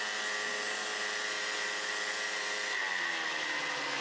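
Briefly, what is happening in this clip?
Yamaha SRV 540 snowmobile's fan-cooled two-stroke engine under way, its pitch rising and falling again and again as the throttle is opened and eased off. A steady high whine runs alongside.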